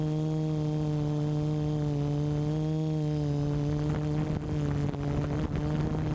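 Quadcopter's four RC Timer 2830 1000KV brushless motors spinning 10-inch carbon-reinforced props in flight. It is a steady, loud buzz heard close up from a camera mounted on the frame. The pitch wavers slightly, with a brief rougher, scratchy patch about four and a half seconds in.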